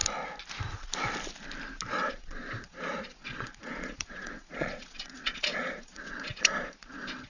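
A climber's heavy, rhythmic panting close to the microphone, about two breaths a second, from hard exertion while climbing steep snow. Occasional sharp clicks from climbing gear are heard over it.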